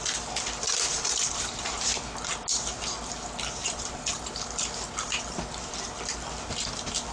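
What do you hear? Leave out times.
Light crinkling and clicking of paper fast-food wrappers and a small packet being handled during eating.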